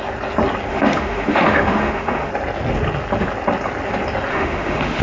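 Wooden spatula stirring wilted spinach and radish in an aluminium pot, with scattered soft knocks of the spatula against the pot over a low bubbling of the simmering liquid that the spinach has let out.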